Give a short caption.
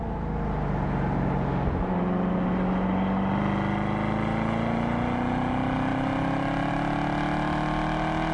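Stock 6.2-litre LT1 V8 of a Camaro SS 1LE at full throttle, heard from inside the cabin.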